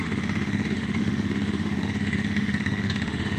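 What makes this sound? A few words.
engine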